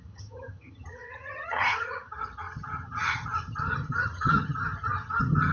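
Domestic fowl calling: a few rising calls, then a rapid run of harsh repeated calls at about four a second. A low rumbling noise runs underneath from about two and a half seconds in and is loudest near the end.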